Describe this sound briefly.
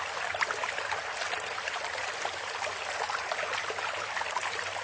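A steady, even rush of flowing water, like a stream.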